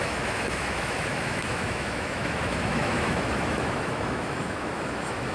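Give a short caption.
Sea surf washing and breaking on a boulder shore, with steady wind noise on the microphone.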